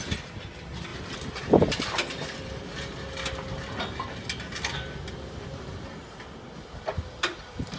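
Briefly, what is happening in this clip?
Tracked hydraulic excavators working demolition rubble: a steady diesel engine rumble with a faint steady whine, broken by irregular sharp clatters and crashes of broken brick and concrete being grabbed and dropped by a demolition grab.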